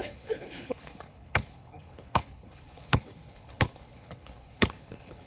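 Basketball dribbled on asphalt: five sharp bounces, a little under a second apart.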